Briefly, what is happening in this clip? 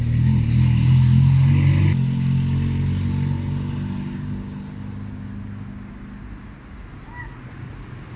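Engine of a passing motor vehicle.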